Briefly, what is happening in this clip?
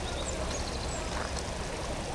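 Outdoor ambience.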